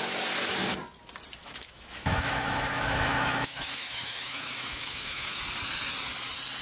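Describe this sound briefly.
Pressure washer spraying water, a steady hiss over the hum of its motor.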